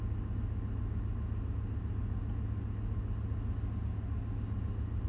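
Steady low drone of a ship's engine-room machinery, unchanging throughout.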